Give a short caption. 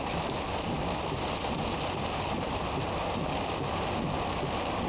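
Heavy rain mixed with small hail pelting the car's roof and windows, heard from inside the car as a steady, dense patter of impacts.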